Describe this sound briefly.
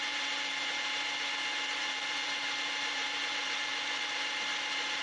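Handheld electric drill running at a steady speed as it drills out the old rivets holding the brake linings to aluminium brake shoes: a steady, unchanging whine.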